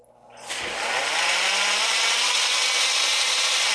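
High-powered countertop blender starting up on a liquid kale shake. Its motor hum rises in pitch for the first couple of seconds, then runs steady and cuts off near the end. It is a short, deliberate burst to mix in added powders without whipping the shake into foam.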